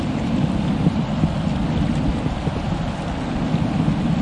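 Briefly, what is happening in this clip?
Stream water rushing steadily, a loud, even wash of noise with a deep low end.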